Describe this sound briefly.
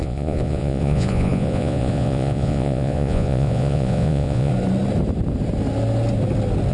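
Mitsubishi 4x4's engine heard from inside the cab, revving up and down as it is driven hard over a rough off-road track. Occasional knocks and rattles from the body come through over the bumps.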